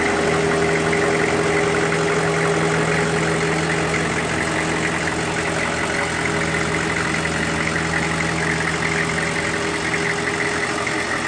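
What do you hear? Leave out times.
1999 Chevrolet 2500 utility truck's 6.5-litre turbo-diesel V8 idling steadily.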